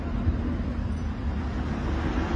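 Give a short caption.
Steady low rumble of road traffic, with no distinct passing vehicle or other event standing out.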